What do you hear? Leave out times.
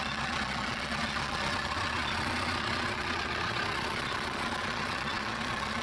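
Kubota M7060 tractor's four-cylinder turbo diesel engine idling steadily.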